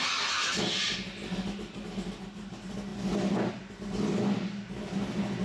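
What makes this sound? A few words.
car engine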